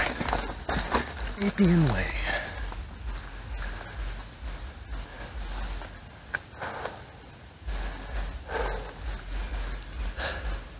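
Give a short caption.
Mountain bike rolling over a dirt trail.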